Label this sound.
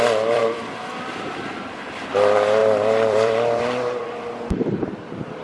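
car engine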